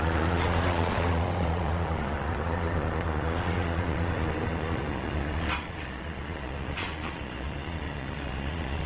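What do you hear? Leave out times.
Cars driving through the crossing.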